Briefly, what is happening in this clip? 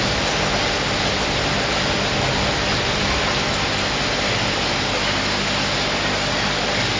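Water running through aquarium filtration, a steady even hiss like light rain, over a faint low hum.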